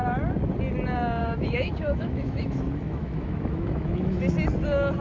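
A vehicle engine running in the background, its pitch rising and easing off slowly in the second half, under a steady low rumble of wind on the microphone.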